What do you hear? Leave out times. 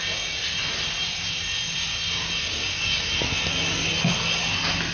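Small 2.5-channel infrared RC toy helicopter's electric motors whining steadily as its rotors spin in flight.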